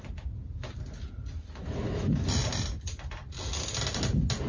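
Small metallic clicks and rattles of hand tools working at a motorcycle's oil drain, then two longer bursts of crinkling and scraping from the aluminium-foil drain chute being handled, about two seconds in and again near the end.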